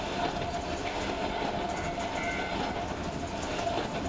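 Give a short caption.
Sangi Railway Hokusei Line 270 series narrow-gauge electric train running.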